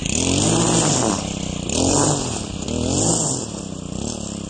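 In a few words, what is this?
string trimmer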